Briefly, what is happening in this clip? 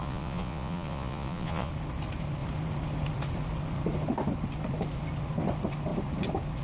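Bacon frying in a nonstick skillet, a steady sizzle over a low hum.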